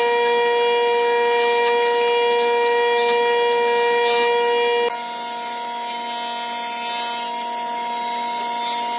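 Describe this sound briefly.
Jointer running, its spinning cutterhead giving a steady high whine with several fixed tones, while boards are fed over it and planed with a high hiss of cutting wood.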